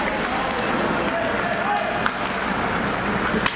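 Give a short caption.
Ice hockey game heard from the stands of a rink: a steady bed of crowd chatter and skating on the ice, broken by a few sharp clacks of sticks and puck.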